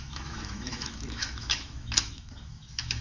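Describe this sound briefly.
Plastic bottle caps tapped down and moved on a wooden checkerboard.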